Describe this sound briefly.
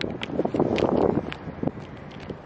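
Wind buffeting the microphone on an open airport ramp, coming in irregular gusts with scattered handling knocks.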